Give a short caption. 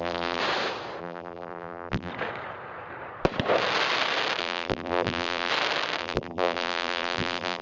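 Hop Kee Twister 35-shot consumer firework cake firing shot after shot: a rapid string of sharp reports from launches and breaks over a continuous hiss of burning effects.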